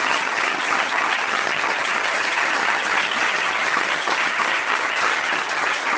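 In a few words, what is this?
crowd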